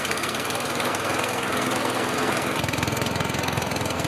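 Kohler Courage XT6 single-cylinder engine on a push lawn mower, running steadily just after being started. Its governed speed is set too low, at about 2,500 RPM, below the 3,000 to 3,200 it should run at.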